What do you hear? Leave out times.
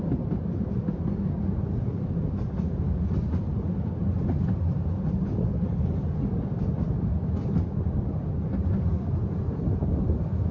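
A 12-inch-gauge miniature railway train running, heard from an open carriage: a steady low rumble of the train rolling along the track, with scattered clicks from the wheels on the rails.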